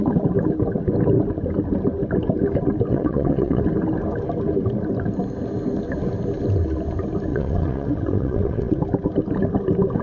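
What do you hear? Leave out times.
Underwater ambience: a steady low hum with constant crackling and no change in level.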